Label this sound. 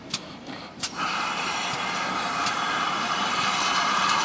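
steam locomotive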